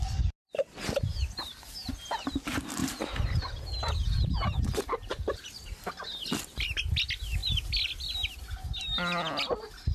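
A flock of chickens with young chicks: many short, rising, high peeps from the chicks and clucking from the hens, with one louder, longer hen call near the end.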